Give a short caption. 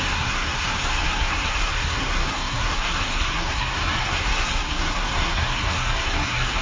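Heavy wind rushing over the camera microphone at speed, with a Suzuki GSX-R1000's inline-four engine note underneath, rising and falling in pitch several times as the rider rolls on and off the throttle.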